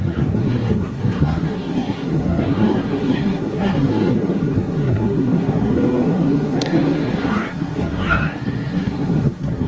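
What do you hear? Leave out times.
Wind buffeting a camcorder's built-in microphone: a loud, steady rumble throughout.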